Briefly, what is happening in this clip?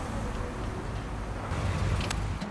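A car on the move: a steady low rumble of engine and road noise.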